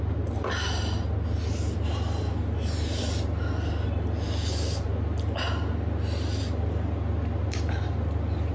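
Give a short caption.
Close-up eating sounds: chewing and lip-smacking, with fingers squishing rice and fish curry against a metal plate.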